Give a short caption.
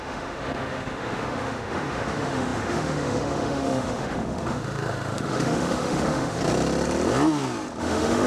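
Dirt bike engine running under way, its pitch rising and falling with the throttle, under heavy wind noise on the microphone.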